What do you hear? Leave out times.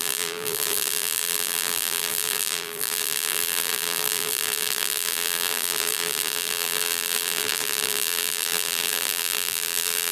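MIG welder arc crackling steadily as steel filler plates are welded to a steel prop tube, with a steady hum underneath.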